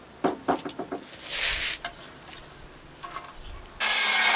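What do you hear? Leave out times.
Light knocks of a wooden floorboard being handled and positioned.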